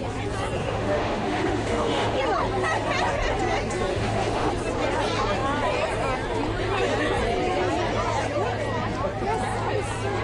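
Many people talking at once in close, overlapping conversation: a steady babble of crowd chatter.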